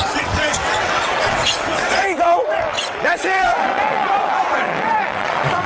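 Live NBA game sound on the court: a basketball bouncing and a few sharp knocks, with short squeaks and players' shouts over steady arena noise.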